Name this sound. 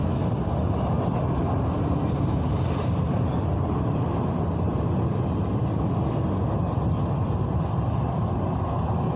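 train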